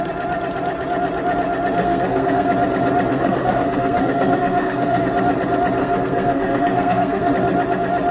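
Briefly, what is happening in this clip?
Janome 1050DC computerized sewing machine stitching a one-step automatic buttonhole with the R buttonhole foot.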